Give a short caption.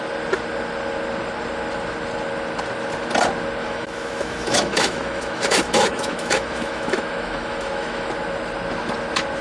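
Scattered small clicks and taps from handling a printed circuit board with freshly mounted resistors on a wooden desk, and from the solder wire and soldering iron brought to its pads. The clicks come in irregular clusters over a faint steady hum.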